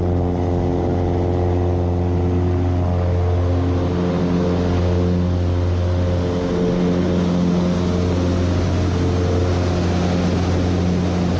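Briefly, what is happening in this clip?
Aviat Husky light aircraft's piston engine and propeller running in a steady drone through the takeoff roll and climb, heard from a camera mounted on the aircraft.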